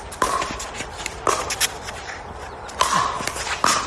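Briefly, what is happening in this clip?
Pickleball rally: the hollow plastic ball pops off paddles and bounces on the hard court.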